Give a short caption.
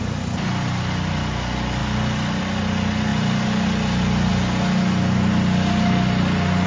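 An engine runs with a steady drone.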